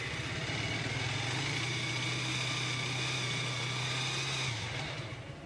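Bajaj Avenger 150 Street's single-cylinder DTS-i engine running at idle after its broken timing chain was replaced. The revs lift slightly about half a second in, hold steady, then drop away near the end.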